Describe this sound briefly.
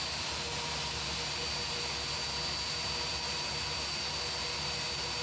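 IAE V2500 turbofan engine of an Airbus A320-family jet running as the aircraft taxis in: a steady rush of air with a high, steady whine above it.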